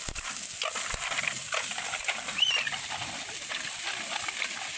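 Scallop shells clattering and knocking as handfuls are dropped into an aluminium pot, over the sizzle of hot oil with garlic and shallots. A short high squeak or chirp about two and a half seconds in.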